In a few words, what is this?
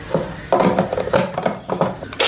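blender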